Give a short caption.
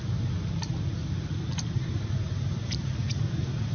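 A steady low engine rumble throughout.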